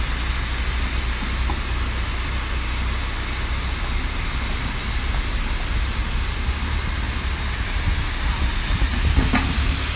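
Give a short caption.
Machinery at work: a steady loud hiss over the low rumble of an engine running.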